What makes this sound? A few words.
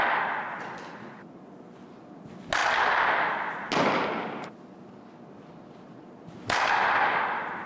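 softball bat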